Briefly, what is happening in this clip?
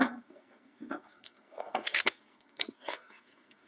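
Plastic fender-liner push clip on a Honda Civic being wiggled and pried out with a flathead screwdriver.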